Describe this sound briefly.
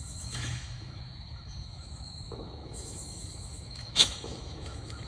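Crickets chirring steadily outdoors, a continuous thin high trill with brief higher-pitched patches coming and going.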